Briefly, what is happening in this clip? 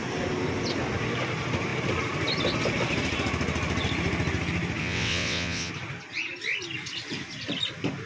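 A flock of caged budgerigars chirping and chattering in short, scattered calls.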